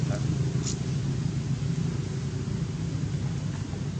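A steady low mechanical hum, like an engine running nearby, with a few brief faint high chirps about a second in.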